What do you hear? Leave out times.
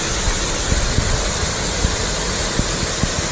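Small waterfall's water rushing in a steady, even hiss.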